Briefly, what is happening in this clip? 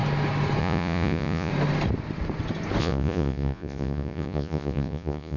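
Tractor cab interior while towing a grain cart.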